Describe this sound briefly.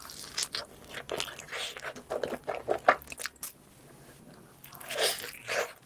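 Close-miked ASMR eating of pizza.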